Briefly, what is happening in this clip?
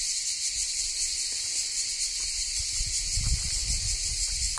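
Steady, high-pitched chorus of cicadas shrilling without a break.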